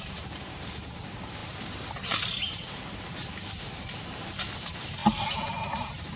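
A macaque's pitched call lasting about a second near the end, over a steady high-pitched whine. A few sharp clicks come through, the loudest just before the call.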